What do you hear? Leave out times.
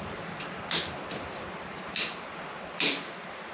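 Small sharp clicks from a screwdriver working a screw-terminal wiring connector.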